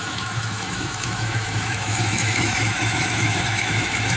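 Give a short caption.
Newly installed toilet fill valve refilling the tank: a steady rush and hiss of water pouring in.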